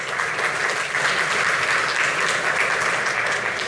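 Audience applauding: many people clapping steadily, dying away near the end.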